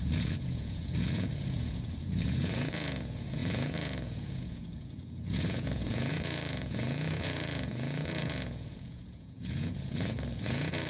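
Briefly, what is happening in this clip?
A 1965 Buick Riviera's Nailhead V8 revved again and again while standing, its exhaust note rising and falling with each blip of the throttle.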